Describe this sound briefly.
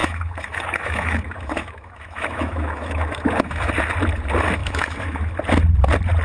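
Water and wind noise picked up by a GoPro mounted on a stand-up paddleboard: waves washing and splashing around the board over a heavy low rumble.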